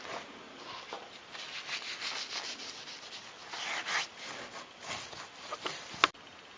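Hands rubbing coarse salt and spices into raw pork belly fat: soft, gritty scraping in repeated strokes, with one sharp click a little after five and a half seconds in.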